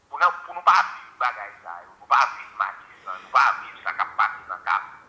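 Speech only: a person talking in quick syllables after a brief pause, the voice thin with little bass.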